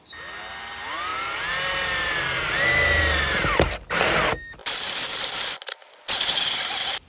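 Cordless drill driving a hole saw through the van's sheet-metal roof to cut a 1-inch hole. The motor whine rises as it speeds up, then the saw rasps through the metal in several short runs that stop abruptly.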